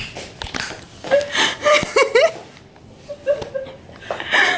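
People laughing and giggling in short bursts, with a thump right at the start as the camera is knocked about.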